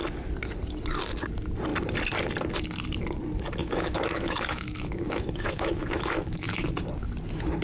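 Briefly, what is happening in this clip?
Close-miked eating sounds: wet slurping and chewing of black bean noodles (jjajangmyeon) and biting into crisp fried dumplings, with many short crunches and clicks throughout.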